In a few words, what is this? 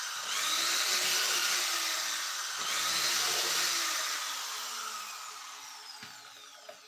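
power tool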